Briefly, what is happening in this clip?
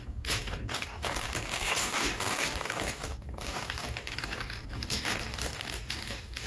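Crinkling and rustling of thin plastic food packaging being handled and opened, in stretches with short pauses.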